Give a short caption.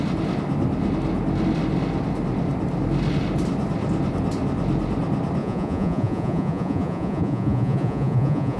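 Inside the cabin of a KiHa 54 diesel railcar under way: a steady drone of the engine and the running gear on the rails, with a few faint clicks.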